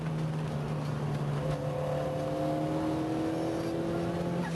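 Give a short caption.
A Cosworth-engined car's engine driven hard on a circuit. Its pitch climbs steadily through each gear and drops sharply at every gear change, several times over.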